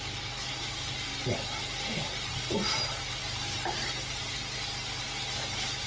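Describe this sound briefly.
Chopped onion sizzling steadily as it fries in oil in a pan, with a few brief knocks.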